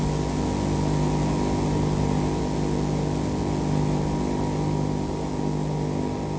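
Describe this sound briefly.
Steady electrical hum with many evenly spaced overtones under a layer of hiss.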